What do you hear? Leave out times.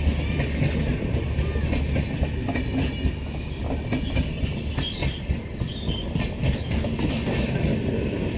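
Passenger express coaches rolling past close by: a steady rumble of wheels with a continuous rhythmic clickety-clack of the wheels over the rails.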